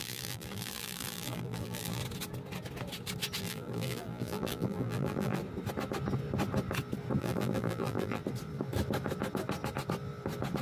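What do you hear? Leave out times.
Sandpaper rubbed by hand over a small piece of laminated scrap wood, a bottle-opener body, in back-and-forth strokes.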